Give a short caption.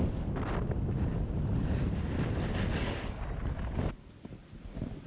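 Wind buffeting the camera's microphone as a snowboarder rides fast downhill, the board sliding and scraping over packed snow.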